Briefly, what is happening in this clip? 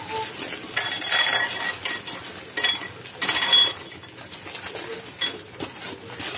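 Plastic bag of peanuts crinkling and rustling as the nuts are tipped out onto a ceramic saucer, with light clinks and clatter of nuts landing on the plate.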